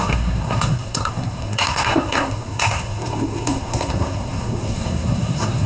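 Metal ladle clinking and scraping against the inside of an aluminium pressure cooker while stirring masala-coated beef shank and marrow bones. There are several sharp clinks, the loudest about one and a half seconds in, over a steady low hum.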